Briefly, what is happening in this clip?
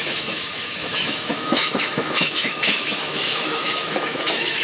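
Rocky Mountaineer passenger coaches rolling past close by on a curve: steel wheels clatter over the rail joints, with a thin, high-pitched wheel squeal from the curve.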